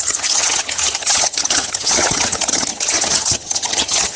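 Wrapper of a trading-card box topper being pulled and torn open by hand, a continuous run of crinkling and rustling with small tearing sounds.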